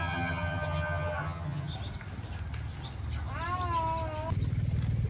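A cat meowing: one long drawn-out meow, then a shorter meow that rises and falls about three and a half seconds in. Near the end a louder low, steady hum sets in.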